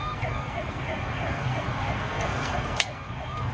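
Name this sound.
siren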